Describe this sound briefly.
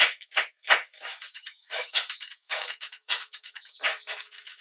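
Chef's knife chopping garlic cloves on a wooden cutting board.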